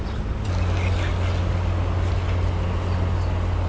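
Small electric trolling motor on a jon boat running with a steady low hum, coming in suddenly under a second in.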